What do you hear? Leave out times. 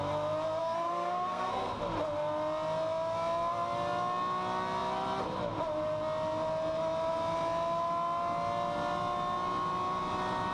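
Maserati MC12 Corsa's V12 engine at racing speed.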